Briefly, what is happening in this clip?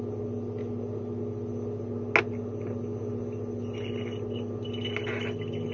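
A wooden spoon tapping and scraping a metal mesh strainer as almond milk drips through a funnel into a bottle.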